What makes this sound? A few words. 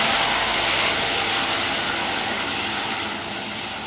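helicopter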